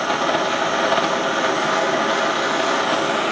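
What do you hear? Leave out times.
Gas torch burning with a loud, steady rush of flame, heating the brass end fitting of a copper boiler stay to silver-soldering heat.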